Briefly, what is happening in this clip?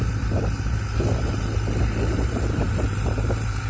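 Zetor Crystal 8011 tractors' diesel engines running steadily while working a field, one pulling a mounted plough.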